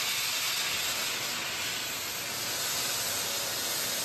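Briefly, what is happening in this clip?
Steam locomotive venting steam.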